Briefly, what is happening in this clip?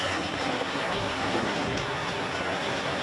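Hydraulic demolition crusher on an excavator arm chewing through reinforced concrete: continuous crunching and grinding of breaking concrete and rebar, with brief high metallic squeals.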